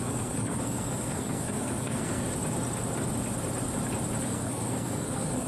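Older 80%-efficiency gas furnace firing with its ribbon burners lit: a steady low rumble with a hum, and a faint steady high hiss over it.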